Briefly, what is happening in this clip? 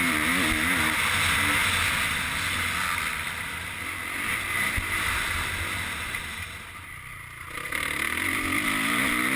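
Honda CRF450 motocross bike's single-cylinder four-stroke engine on track, heard from the rider's helmet camera, revving hard and rising and falling in pitch through the gears.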